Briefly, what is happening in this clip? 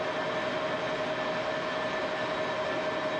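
Old lathe running steadily at speed, a constant high whine over dense mechanical noise that stays even throughout.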